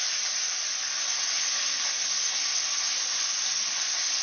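Chopped onions frying in a kadai of hot oil: a loud, steady sizzle that brightens as they settle into the oil at the start.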